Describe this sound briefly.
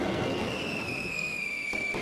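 Valencian fireworks display.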